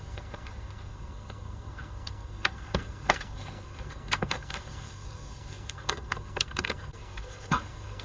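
Light, irregular clicks and taps of hands handling the plastic and metal parts of a nitro RC buggy's radio tray, about ten in all, starting about two and a half seconds in, over a faint steady hum.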